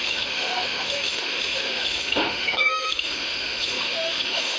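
Water running steadily from a tap into a sink, with faint voices behind it and a brief high tone about halfway through.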